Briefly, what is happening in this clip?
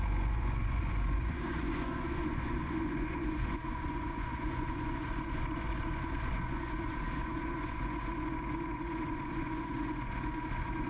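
Cruiser motorcycle's engine running at road speed, heard from on board the bike.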